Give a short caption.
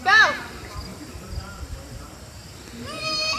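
Mostly quiet.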